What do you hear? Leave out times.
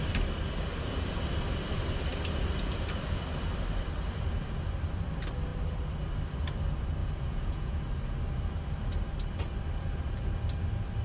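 Steady low rumble of a Boeing 737 MAX taxiing after landing, heard in the cockpit, with scattered sharp clicks and ticks.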